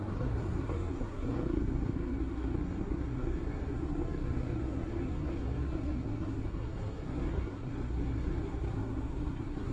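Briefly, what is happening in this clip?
BMW F700GS motorcycle's parallel-twin engine running steadily under load as the bike pulls uphill on a rough road, the engine note dipping and returning a few times.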